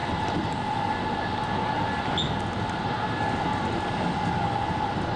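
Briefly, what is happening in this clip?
Electric commuter train running on the rails, heard from just behind the driver's cab: steady running noise and rumble.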